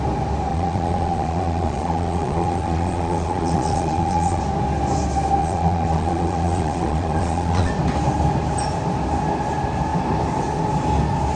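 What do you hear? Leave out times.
Siemens C651 metro train running between stations, heard from inside the car: a steady rumble of wheels on the track.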